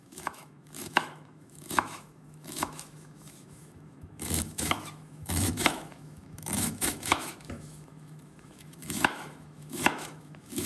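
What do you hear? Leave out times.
Kitchen knife shredding a head of white cabbage on a bamboo cutting board.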